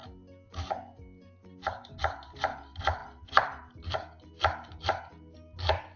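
Chef's knife cutting through a shallot and striking a bamboo cutting board: about a dozen separate knife strokes at an uneven pace, quickest through the middle at roughly two a second.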